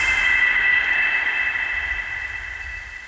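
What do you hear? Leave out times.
Sound-design sting for a studio logo.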